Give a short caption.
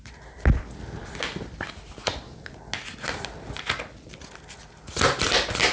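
Tarot deck shuffled overhand by hand: several bursts of rapid card flicking and slapping, with quieter card handling between them.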